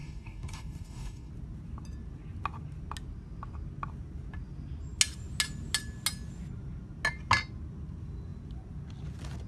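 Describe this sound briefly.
Kitchen utensils clinking against dishes in scattered sharp strikes.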